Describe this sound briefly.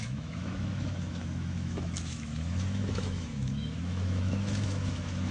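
Four-wheel-drive vehicle's engine working a rough off-road climb, its revs rising and falling again and again.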